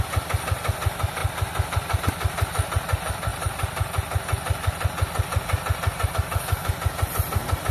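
Single-cylinder diesel engine of a two-wheel hand tractor running steadily while it powers a homemade rice thresher, a regular low chugging of about five or six beats a second.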